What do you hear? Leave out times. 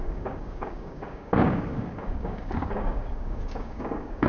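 Fireworks going off.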